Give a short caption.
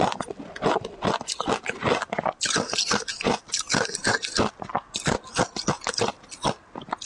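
A person biting and chewing a block of crunchy ice close to a clip-on microphone: a dense, continuous run of sharp crunches and crackles as the ice breaks between the teeth.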